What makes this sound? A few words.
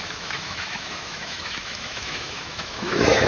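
elephant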